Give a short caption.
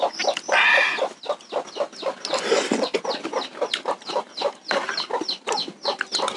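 Close-up mouth sounds of eating bakso noodles and meatballs: wet chewing and a couple of brief slurps, with rapid clicking throughout. Chickens cluck in the background.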